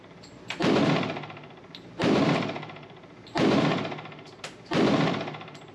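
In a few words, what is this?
pistol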